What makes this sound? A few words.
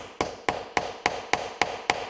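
hammer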